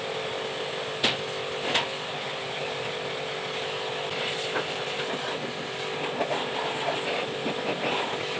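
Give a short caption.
Pressure washer running with a steady motor hum while its water jet hisses against the fins of an engine radiator core, with a few short knocks.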